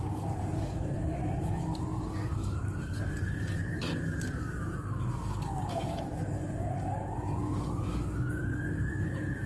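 Emergency vehicle siren in a slow wail, its pitch rising over about three seconds and falling again, twice over. A few sharp clicks near the start and about three and a half seconds in.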